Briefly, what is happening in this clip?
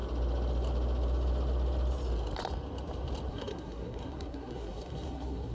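Cabin noise of a moving 1986 Opel Corsa A.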